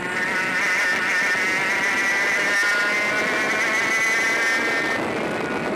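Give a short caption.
100cc two-stroke kart engine at high revs under the driver.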